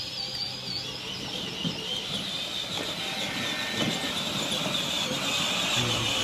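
Battery-powered Power Wheels Rhino ride-on toy driving on grass: its electric motors and gearboxes make a steady high, slightly wavering whine that grows louder as it comes closer.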